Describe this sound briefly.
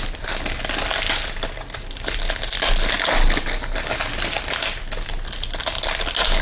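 Foil wrappers of 2014 Panini Contenders football card packs crinkling and tearing as the packs are ripped open by hand.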